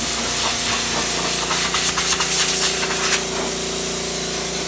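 A small handheld blower runs steadily: a loud rushing hiss over a constant motor whine as it blows sawdust off a workbench. A run of small ticks comes in the middle.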